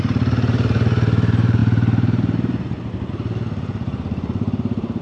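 Royal Enfield Himalayan 450's single-cylinder engine running at low revs with a steady, fast pulse, easing off about halfway, then switched off and cutting out suddenly near the end.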